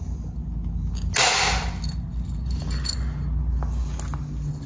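A stone abrader scraped once along the edge of a heat-treated chert blade about one and a half seconds in, a short gritty rasp starting with a sharp click, followed by a few faint light ticks of stone on stone.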